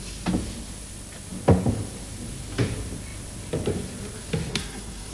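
Slow footsteps, about one a second, as a pastor comes down the pulpit stairs and walks across a church floor, each step knocking with a short echo.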